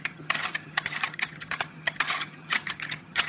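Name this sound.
puzzle cube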